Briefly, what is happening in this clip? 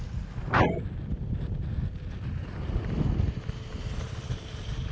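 Wind buffeting the microphone, a steady low rumble.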